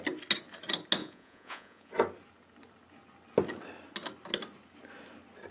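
Box-end wrench clinking on the retaining bolt of a Ford Model A starter drive as the bolt is tightened: short runs of sharp metal clicks, a quick cluster at the start and another about three and a half seconds in.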